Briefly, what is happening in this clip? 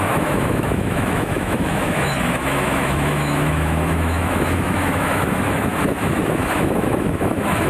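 Engine and road noise of a moving vehicle.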